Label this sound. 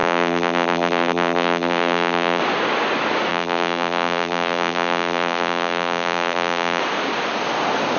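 ocean waves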